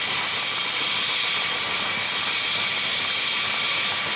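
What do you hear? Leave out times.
Turbine helicopter with a two-blade main rotor running on the ground with its rotor turning. A loud, steady rush of rotor and engine noise is overlaid by a constant high turbine whine.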